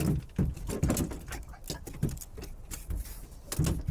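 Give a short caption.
Irregular clicks, knocks and rustling from handling fishing tackle in a small open boat, over a steady low rumble.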